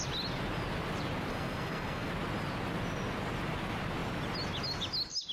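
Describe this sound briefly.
Waterfall's steady rush of falling water.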